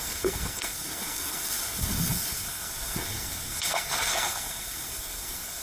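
Water splashing around a shot teal lying on the lake surface while it is being pulled in, with sharp clicks about a second and three and a half seconds in.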